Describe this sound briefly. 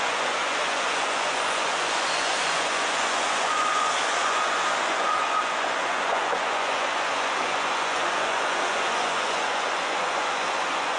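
Steady rush of jet engine noise with a ground vehicle's reversing beeper sounding over it: a run of about ten evenly spaced beeps.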